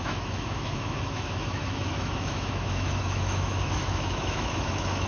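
State Railway of Thailand diesel-electric locomotive running past, its engine a steady low drone that grows louder as it comes close.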